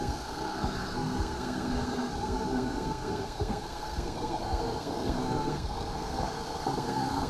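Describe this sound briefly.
High-pressure sewer jetter running steadily as its hose is fed down a manhole: the pump engine's steady hum with a water-jet hiss.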